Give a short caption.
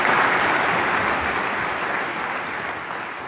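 Audience applauding.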